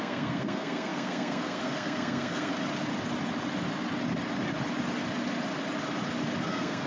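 A steady low engine rumble with a faint constant hum.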